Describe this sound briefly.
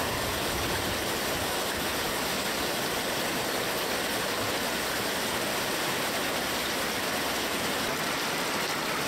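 Steady, even rushing hiss of outdoor ambience, with no distinct events standing out.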